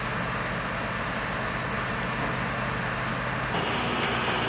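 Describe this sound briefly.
Fire engine's engine and pump running with a steady hum under a broad rushing noise of fire and hose water.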